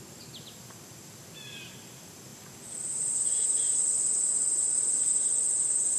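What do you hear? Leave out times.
A few faint bird chirps.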